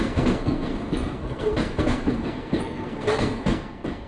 Railway station, Kraków, Poland - (122 BI) Distored announcements
Binaural recording of a distorted announcement and a passing train made from a platform perspective.
Recorded with Soundman OKM on Sony PCM D100